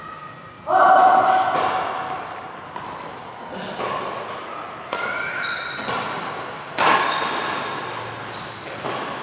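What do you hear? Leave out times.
Badminton rally.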